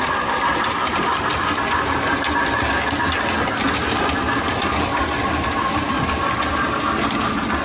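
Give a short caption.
00 gauge model train with Pullman coaches running along the track.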